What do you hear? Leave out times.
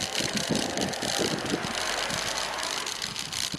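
Steady road and wind noise from riding a bicycle along a lane, broken by several short, low rumbles of wind on the microphone.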